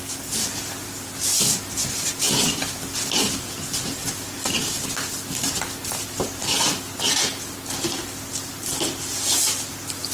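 Irregular rustling and crinkling as a self-adhesive vinyl repair patch and its paper backing are pressed and worked by hand around a chair armrest, over a faint steady hum.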